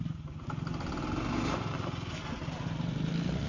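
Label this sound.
pit bike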